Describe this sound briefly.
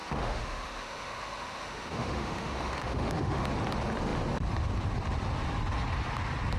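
Thunderstorm: heavy rain rushing steadily, broken by sudden thunderclaps and rumbles.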